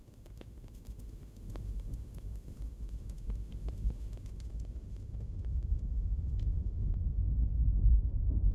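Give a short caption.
A designed sound morph.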